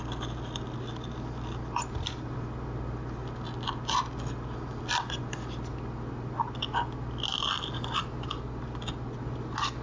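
A tool tip tracing around a GPS module on EPP foam, giving short, irregular scratchy crunches as it drags over the foam surface, over a steady low hum.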